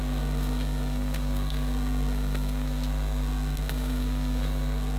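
Steady electrical mains hum, with a few faint, sharp clicks of die-cut card layers being pressed out of a topper sheet by hand.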